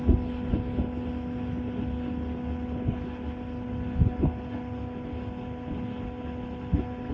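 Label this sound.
helicopter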